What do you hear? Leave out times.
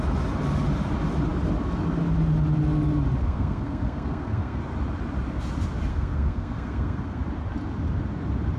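Freight train passing, its diesel locomotives running with a steady engine drone.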